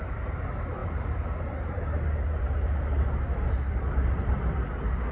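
Steady low rumble with an even hiss over it: outdoor background noise, with no clear single event.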